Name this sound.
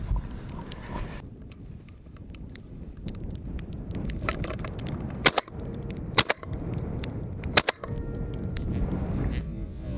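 wind noise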